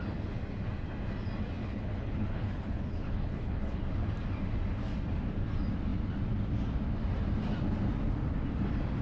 neoscenes: Skull Valley train crossing